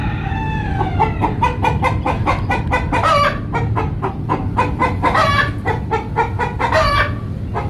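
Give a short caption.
Chickens clucking in quick runs of short calls throughout.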